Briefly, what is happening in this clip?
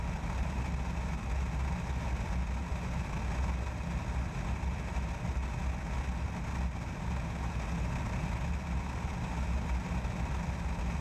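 Light aircraft's piston engine droning steadily in flight, mixed with airflow noise over an outside-mounted camera.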